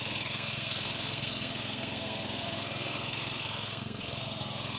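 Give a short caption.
Maijo M700 ECO 7 hp petrol power weeder running steadily under load, its rotary tines tilling soil.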